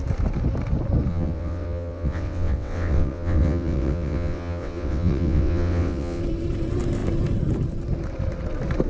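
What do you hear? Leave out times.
Electric bike with a 48V 1000W rear hub motor being ridden over a rough gravel path: wind buffeting the microphone and tyre rumble, with a steady motor whine.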